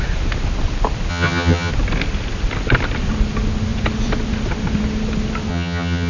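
Wind rumbling on the microphone with scattered small knocks from movement on a bass boat. About halfway in a steady low hum starts, typical of the boat's electric trolling motor running.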